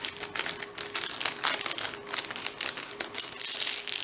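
Plastic packaging crinkling and crackling in irregular bursts as a rolled diamond painting canvas is worked out of its plastic pack.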